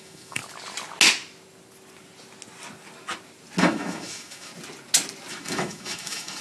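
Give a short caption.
Two sharp snaps.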